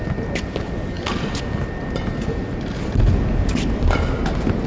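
Live badminton rally: sharp racket strikes on the shuttlecock every second or so and players' footfalls on the court, with a heavy thud about three seconds in, over the steady hubbub of an arena crowd.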